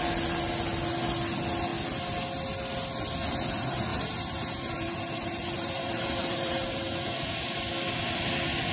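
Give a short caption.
CopterX 450 electric RC helicopter hovering and flying low: a steady high-pitched whine from its electric motor and spinning rotor.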